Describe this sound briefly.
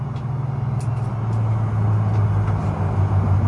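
Fokker 100's Rolls-Royce Tay turbofan engines running at idle while the jet taxis: a steady low drone over a hiss.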